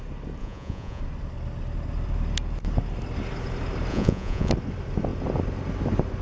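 Cabin noise inside a moving coach bus: a steady low rumble of engine and road noise, with a few short knocks and clicks.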